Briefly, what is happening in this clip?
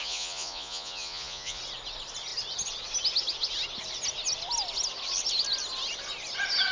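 A flock of American goldfinches twittering steadily in a thick chorus of high, thin chirps.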